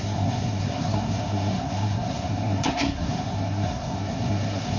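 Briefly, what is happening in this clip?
Spaghetti being stirred and tossed in a deep frying pan with chopsticks and metal tongs over a steady hum.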